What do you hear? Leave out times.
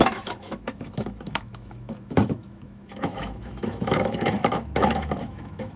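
Metal fork clinking and scraping against a boiled African snail's shell as the meat is prised out, in irregular bursts, with water dripping and splashing into a pot.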